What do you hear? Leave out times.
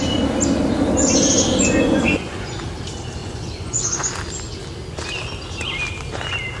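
Birds singing and chirping, many short calls, over a faint outdoor background.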